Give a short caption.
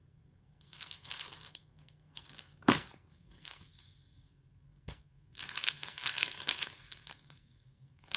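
Clear plastic packaging bags and paper inserts handled and crinkled in irregular bursts of rustling, with a few sharp clicks in between.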